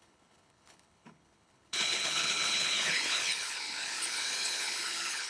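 Electric drill motor starting abruptly about two seconds in, its whine dipping and wavering in pitch as the bit bores out a pilot hole in a bicycle frame tube, then stopping just before the end.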